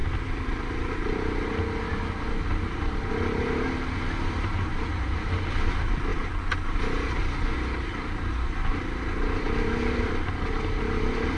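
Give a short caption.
Off-road motorcycle engine running under changing throttle.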